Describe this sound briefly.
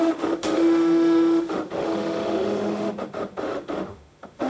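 Cricut Expression die-cutting machine cutting paper.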